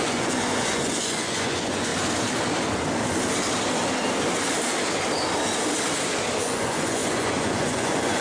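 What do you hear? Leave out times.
Double-stack intermodal freight train's well cars rolling past close by at speed: a loud, steady rush of steel wheels on rail, with a wheel click over the track now and then.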